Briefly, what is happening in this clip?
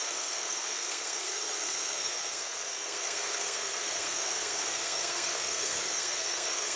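Homemade band saw mill running and its blade sawing through a thick log: a loud, steady hissing whir.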